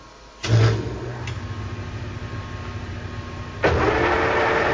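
Metal lathe starting: its motor comes on suddenly with a steady low hum under a second in. Near four seconds in, a second sharp onset comes as the spindle and four-jaw chuck start turning, and the running gets louder and fuller.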